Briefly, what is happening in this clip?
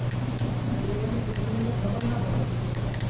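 Small neodymium magnet balls clicking against each other as fingers press and shift them on a sphere built of magnet balls: about ten sharp, irregular clicks.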